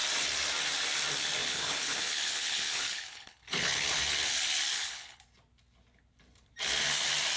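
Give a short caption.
Cordless power tool spinning a socket on an extension, backing out the bolts that hold up a Jeep Wrangler YJ's fuel tank.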